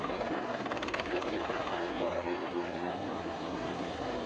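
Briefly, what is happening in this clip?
Eurocopter AS532 Cougar twin-turbine military helicopter hovering low: a loud, steady rotor and turbine noise that holds without a break.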